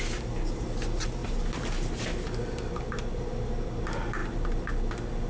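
Steady low room hum with scattered light clicks and taps, small objects being handled between sentences.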